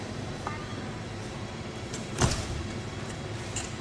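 A gymnast's feet landing on a balance beam, a single thud about two and a half seconds in, over the murmur of an arena crowd.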